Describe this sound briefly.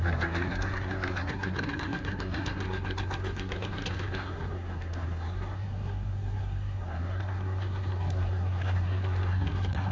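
Komatsu D20P bulldozer's diesel engine running, its note stepping down and back up several times as throttle or load changes.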